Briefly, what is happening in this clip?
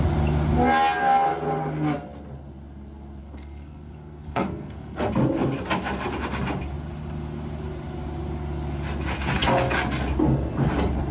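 Hanix midi excavator's diesel engine running.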